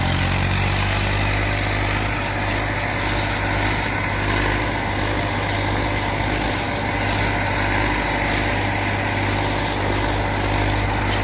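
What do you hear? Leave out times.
Massey Ferguson 241 tractor's three-cylinder diesel engine running steadily while pulling a 16-foot trolley.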